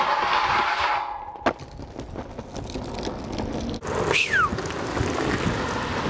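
Skateboard trucks grinding down a metal handrail, a loud scrape with a steady ringing tone, ended about one and a half seconds in by one sharp clack as the board lands. The wheels then roll on the paved path, with a short high sound falling in pitch about halfway.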